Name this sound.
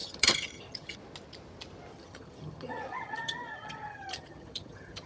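rooster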